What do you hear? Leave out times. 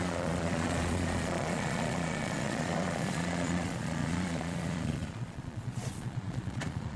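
ATV engine running and revving up and down as the quad drives on rubber snow tracks over pavement.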